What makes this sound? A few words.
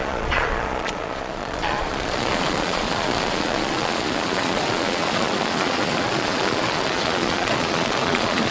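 stream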